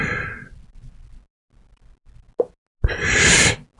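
A person's breath close to the microphone: a short breathy exhale at the start, a small click a little past halfway, then a longer, louder breath that swells and cuts off near the end, with near silence in between.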